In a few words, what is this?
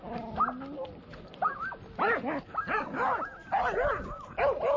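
dog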